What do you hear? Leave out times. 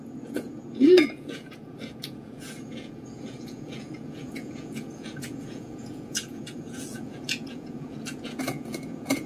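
Close-miked eating: many sharp clicks and crunches of chewing, with light clinks of fingers and food against a steel plate and a stone mortar, over a steady low hum.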